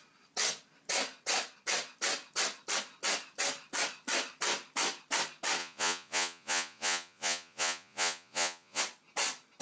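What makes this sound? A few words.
cat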